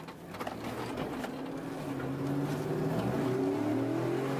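Chevrolet 2500 HD pickup's 6.0 Vortec V8 accelerating, heard from inside the cab. The engine note climbs steadily in pitch and grows louder through the second half.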